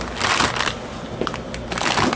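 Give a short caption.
Packaging crinkling and rustling in irregular bursts as it is handled, over a steady low hum.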